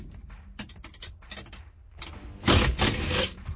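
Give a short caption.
Ratchet wrench clicking in three short runs, backing out the nuts and bolts that hold the dashboard in.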